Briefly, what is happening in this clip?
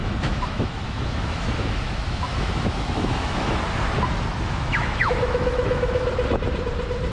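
Road traffic: cars driving through a busy street intersection, a steady rumble with passing swells.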